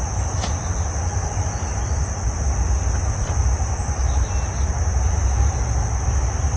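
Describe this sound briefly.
Steady insect chorus, two unbroken high buzzing tones, over a low rumble.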